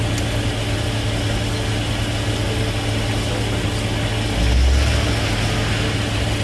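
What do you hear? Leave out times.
Car engine idling with a steady low hum.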